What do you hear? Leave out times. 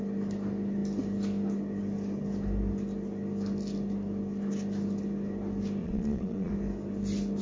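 A steady low hum from an appliance or motor runs throughout. Over it come a few faint taps and rustles as pita bread is handled and laid on a wooden chopping board.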